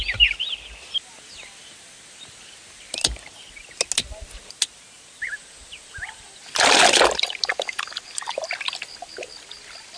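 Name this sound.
water splash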